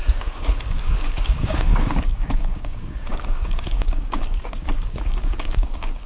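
Nukeproof mountain bike ridden fast down a dirt trail: a steady low rumble of wind buffeting the microphone and tyres on the ground, with a rapid, irregular clatter of knocks and rattles from the bike over bumps.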